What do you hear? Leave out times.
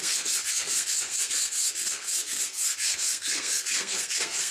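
Body filler on a car body panel being hand-sanded with 80-grit paper on a sanding block.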